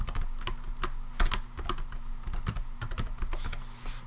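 Typing on a computer keyboard: a run of unevenly spaced keystroke clicks as a line of code is entered.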